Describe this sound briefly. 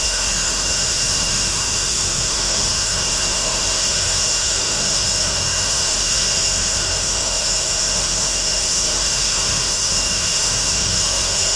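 Helicopter turbine engines running with the rotors turning while the air ambulance sits on the ground: a steady high hiss with a faint steady whine.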